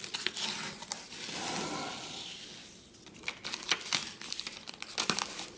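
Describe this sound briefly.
Adhesive reseal tape being smoothed onto a cardboard box and its paper backing peeled away.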